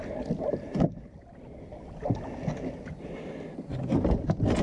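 Wind rumbling on the microphone and camera handling noise aboard a small fishing boat, with scattered knocks and rattles of gear against the boat, several close together near the end.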